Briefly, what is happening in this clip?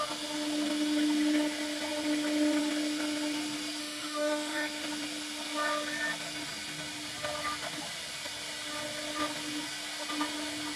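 CNC router spindle running with a steady hum and hiss as its carving bit routes a pattern into khat wood, with scattered brief crackles from the cut.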